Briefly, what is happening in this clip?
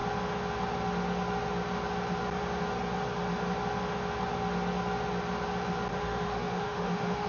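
Steady mechanical hum with a few held tones, one middle and one higher, and no change in level.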